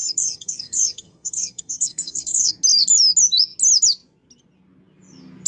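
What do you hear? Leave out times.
White-eye (pleci) singing vigorously: six bursts of rapid, high-pitched trilling made of fast falling notes.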